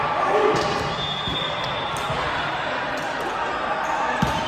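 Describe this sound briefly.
A volleyball being bounced on a sports-hall floor and struck.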